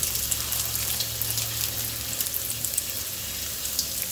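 Egg foo young batter of egg, bean sprouts and shrimp frying in hot oil: a steady sizzle with scattered fine crackles.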